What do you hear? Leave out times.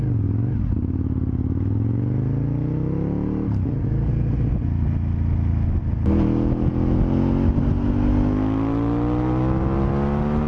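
Aprilia RSV 1000 R's 60-degree Rotax V-twin accelerating hard, heard onboard.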